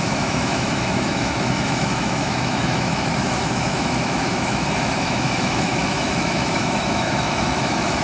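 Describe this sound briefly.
New Holland 8070 combine harvester running steadily under load while harvesting: a loud, unchanging drone of the diesel engine and threshing machinery.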